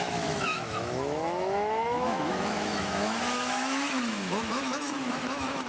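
Sport motorcycle engine revved hard during stunt riding, its pitch dropping and climbing back several times as the throttle is worked.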